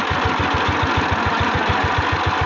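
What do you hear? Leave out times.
A power tiller's single-cylinder diesel engine idling steadily, with a rapid, even beat of firing strokes.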